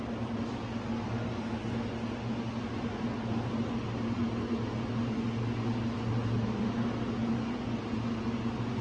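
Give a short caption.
Steady low mechanical hum over a constant hiss, unchanging throughout.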